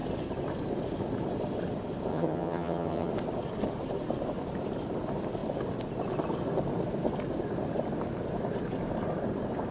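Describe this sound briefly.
Steady rushing wind noise on the microphone, with a few faint clicks.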